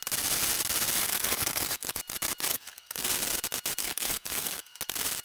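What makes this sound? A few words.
arc welder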